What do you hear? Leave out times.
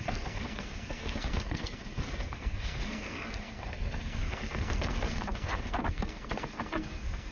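Wind buffeting the riding camera's microphone during a fast mountain-bike descent on a dirt trail, with tyre noise and the bike rattling and knocking over bumps.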